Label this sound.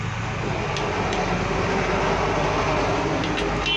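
traffic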